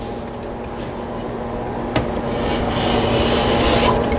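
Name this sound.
hand plane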